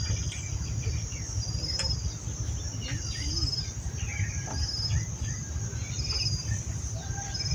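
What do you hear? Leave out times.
Steady high-pitched insect chorus with an evenly pulsing chirp running through it, over a low rumble.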